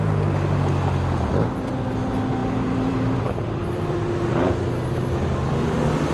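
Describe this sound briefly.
BMW M performance car engines revving and accelerating, the pitch climbing and dropping through gear changes.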